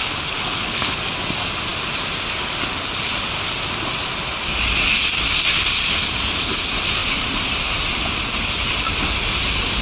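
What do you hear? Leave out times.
Beef steak sizzling on a black iron griddle plate over a wood fire: a steady hiss with scattered crackles.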